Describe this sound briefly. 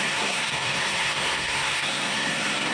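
Large sawmill band saw ripping a live-edge wooden plank along its fence: a steady hiss of the blade cutting through the wood.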